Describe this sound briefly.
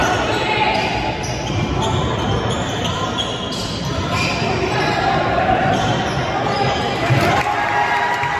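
A basketball bouncing on a hardwood gym floor during play, with spectators talking, in a gymnasium.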